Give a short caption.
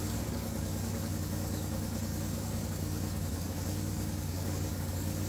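Supercharged engine of a custom pickup running in a garage.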